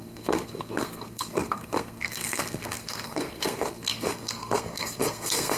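Close-up crunching and chewing of raw vegetables, carrot sticks and lettuce wraps: irregular crisp bites and chews all through. A short hum from one of the eaters comes near the end.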